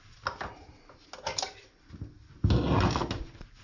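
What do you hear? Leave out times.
Irregular handling noise: rubbing, scraping and small knocks, with a few heavy thumps.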